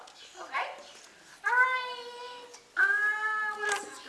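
A woman's voice singing into a microphone: two long held notes, each about a second long, starting abruptly and staying steady in pitch.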